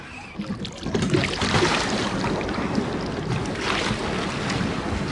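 Water churning and splashing around a pedal boat's paddle wheel as it backs up, a steady rush from about half a second in.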